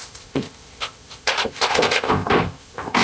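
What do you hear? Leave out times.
Birch plywood cabinet doors being handled and hung on concealed hinges.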